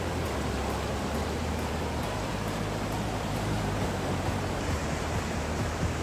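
River rapids rushing over rocks: a steady, even rush of fast-flowing white water.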